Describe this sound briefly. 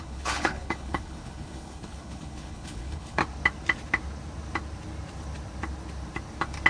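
A knife scraping along a green bamboo pole in quick repeated strokes, shaving off thin strips.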